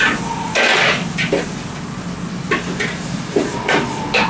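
Metal ladle knocking against a wok during wok tossing: a string of about nine irregular clanks, the loudest and noisiest about half a second in. A wok range's burner hums steadily underneath.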